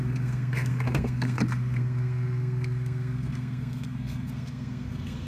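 A steady low hum runs throughout. A little over half a second in comes one sharp click, then a couple of softer knocks, as a pickup truck's door is opened to get into the cab.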